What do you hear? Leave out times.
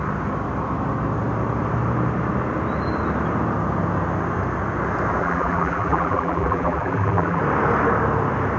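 Yamaha motorbike's small engine running while being ridden through traffic, with steady wind and road noise over it; the engine note shifts up and down with the throttle.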